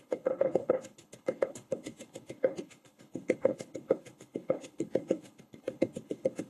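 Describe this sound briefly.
Wooden pestle pounding chilies, garlic and salt in a deep wooden mortar.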